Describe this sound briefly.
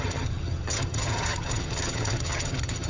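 Irregular crackling and scratching over a steady low hum.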